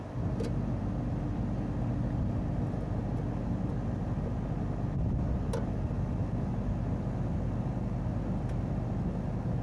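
Outdoor condenser unit of a central air conditioner running with a steady low hum from its compressor and fan. A few faint clicks are heard.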